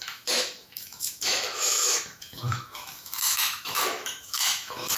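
Close-up mouth sounds of eating by hand: irregular wet chewing and lip smacking as food is sucked off the fingers.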